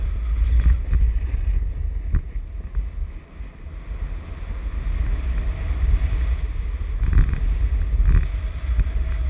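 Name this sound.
wind noise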